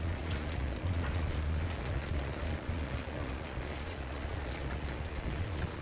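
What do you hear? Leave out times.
Steady rain falling, with many small drop ticks over a low, fluctuating rumble.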